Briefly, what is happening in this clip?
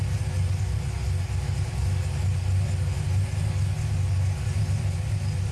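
V8 engine of a Miata swap idling.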